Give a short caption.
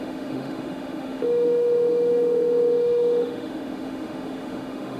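Telephone ringback tone played through a smartphone's speaker as an outgoing call rings.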